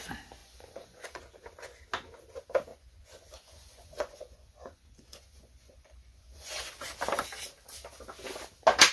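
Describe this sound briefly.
Hard plastic air-filter cover being handled and set down: light knocks, scrapes and rustles on and off.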